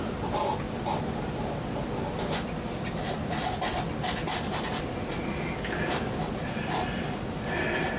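A charcoal pencil sketching on sketch-pad paper: short, irregularly spaced scratchy strokes.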